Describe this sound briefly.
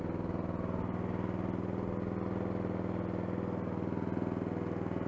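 Honda petrol lawn mower engine running steadily.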